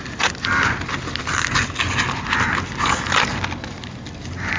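Corrugated cardboard wrapping being torn and pulled off a plastic shuttlecock tube by hand, giving a few sharp crackles and taps, the loudest about three and a half seconds in.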